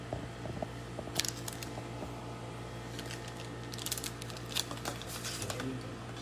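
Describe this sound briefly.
Steady low electric hum of a Revolution touchscreen toaster while it heats.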